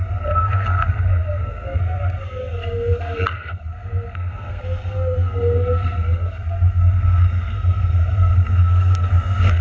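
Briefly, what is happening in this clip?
Wind buffeting a board-mounted camera's microphone and water rushing past a kite foilboard riding at speed, with a steady high whine running through it and a few short clicks and splashes.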